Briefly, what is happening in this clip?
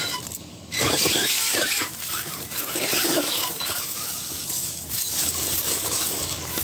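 RC rock bouncer driving over rocks and dirt: its motor revs up and down in bursts, and the tyres scrabble and knock against the stones.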